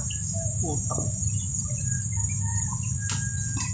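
Steady high-pitched trill of insects in the grass, with a low rumble underneath, a few faint short chirps and a single sharp click about three seconds in.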